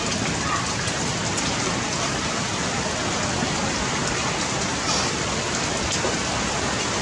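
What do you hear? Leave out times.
A steady, even rushing noise, like heavy rain, with a few faint ticks.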